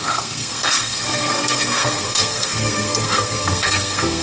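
Red and green bell peppers with garlic and chili flakes sizzling in oil in a stainless steel skillet, stirred with a metal spoon that clinks and scrapes sharply against the pan several times.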